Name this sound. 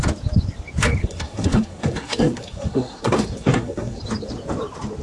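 footsteps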